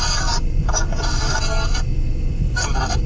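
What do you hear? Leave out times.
Ghost box (spirit box) sweeping through radio frequencies: four short bursts of chopped static and radio fragments.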